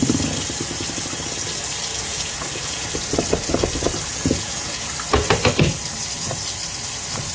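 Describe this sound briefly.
The pump dispenser of a nearly empty conditioner bottle clicking and knocking in scattered bursts as it is pumped and handled.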